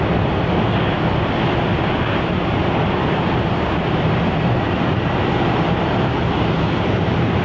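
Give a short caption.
Jet airliner engines running steadily.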